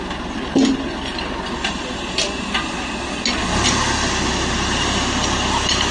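Scattered sharp knocks and clicks of track-laying work with wooden ties, steel and hand tools, the loudest about a second in. A low engine hum comes in about four seconds in.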